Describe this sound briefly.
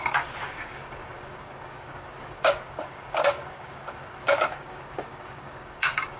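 Wooden cutting board being set down and shifted on a stone countertop.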